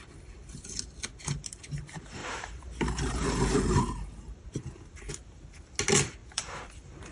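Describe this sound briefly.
Small handling noises of washi tape and paper at a desk.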